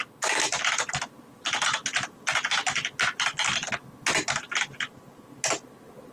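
Computer keyboard typing: quick runs of keystrokes broken by short pauses, sparser in the second half.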